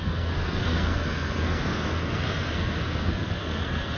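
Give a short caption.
Steady wash of ocean surf with wind rumbling on the microphone, over a steady low hum.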